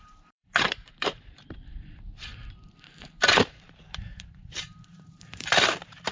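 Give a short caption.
A steel digging tool striking rocky ground: about eight sharp, irregular impacts, several in quick pairs.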